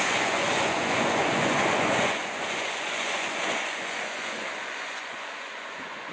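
A train passing at speed, a loud rushing roar with no engine note that drops sharply about two seconds in as it goes by, then fades away.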